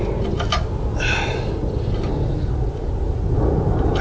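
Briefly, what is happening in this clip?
Hecht 746 petrol tiller's small engine being tested: a few quiet handling clicks.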